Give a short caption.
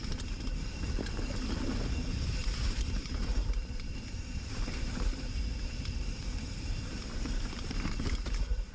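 Hardtail mountain bike descending a dirt trail at speed, with steady wind rumble on the action camera's microphone and the rush and rattle of tyres and bike over the ground.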